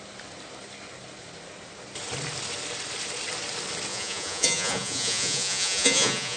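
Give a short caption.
Potato and drumstick (moringa) pieces frying in a kadhai.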